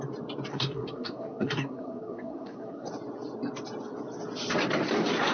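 Flat paintbrush working watercolour paint: faint light taps and bristle scrapes, then a louder brushing stroke lasting about a second near the end.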